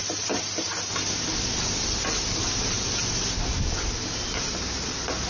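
A black plastic spatula stirring onion and chilli-powder masala frying in a non-stick kadai, giving a few light clicks against the pan over a faint steady hiss.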